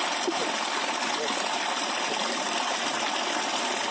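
Water gushing steadily from a pipe into a concrete irrigation tank, with a brief knock about half a second in.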